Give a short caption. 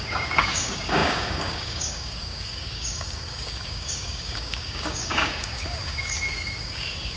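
Forest ambience.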